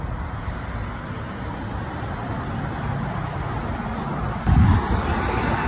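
Steady noise of a low-flying airplane over road traffic, growing slowly louder as it passes. About four and a half seconds in there is a sudden low thump and the sound gets louder.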